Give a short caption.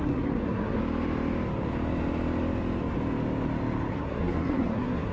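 Honda CRF450RX's 450 cc single-cylinder four-stroke engine running under light load at a steady trail cruise, its pitch wavering a little with the throttle.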